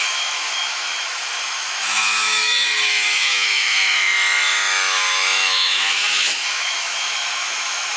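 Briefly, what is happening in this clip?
Angle grinder with a thin cutting disc cutting into the corner of an aluminum composite panel, running loud and steady under load with its whine wavering as the disc bites.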